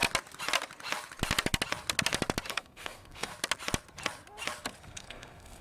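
Airsoft electric rifles firing: scattered single shots and short bursts, with a fast full-auto burst of about a dozen shots starting about a second in. The shooting dies away about four and a half seconds in.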